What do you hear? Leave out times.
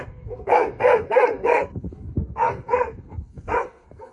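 An animal calling in quick runs of short, pitched calls, four or five to a run.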